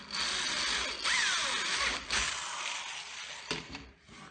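Corded Black+Decker electric drill running and boring through MDF for about three and a half seconds, with a falling whine partway through. A sharp knock near the end as it stops.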